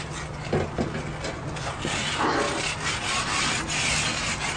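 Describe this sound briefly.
Grill-cleaning stone scrubbed back and forth over a heavily greased barbecue grate, a rasping scrub in uneven strokes.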